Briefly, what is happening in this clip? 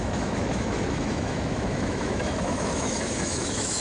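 Freight cars of a passing train rolling by close at hand, wheels and couplers rumbling and clattering on the rails.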